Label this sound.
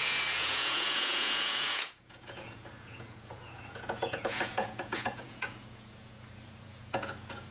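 drill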